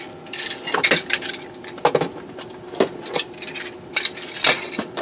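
Packaging being handled on a tabletop: irregular light clicks and knocks, the loudest about one, two and three seconds apart, with a faint rustle.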